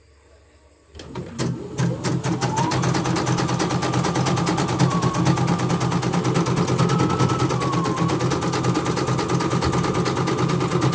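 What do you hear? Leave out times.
Four short beeps from the control-panel buttons of a CNY portable computerized embroidery machine.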